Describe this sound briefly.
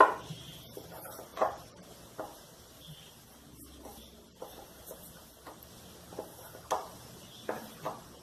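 A spatula stirring melted chocolate and cream in a ceramic bowl. It scrapes softly, with light, irregular knocks and clinks against the side of the bowl.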